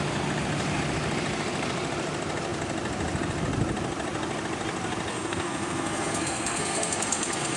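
Steady engine and road noise of a moving vehicle, picked up from on board as it drives along.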